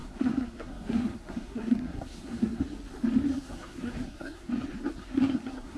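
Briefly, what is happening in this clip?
Horses chewing hay close up.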